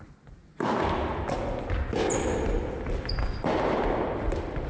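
Soft tennis rally in a large gym hall: a racket strikes the rubber ball sharply about a second in and again past the halfway mark. Each hit rings out in a long hall echo, with short shoe squeaks on the wooden floor between them and lighter ball clicks near the end.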